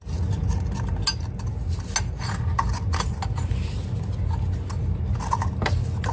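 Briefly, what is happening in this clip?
Hand and power tools fastening parts back onto an engine: ratchet clicks and mechanical handling.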